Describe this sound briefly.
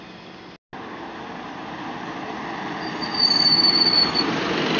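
Diesel double-decker buses driving past at close range, their engines running with a whining drivetrain tone that glides up and down in pitch.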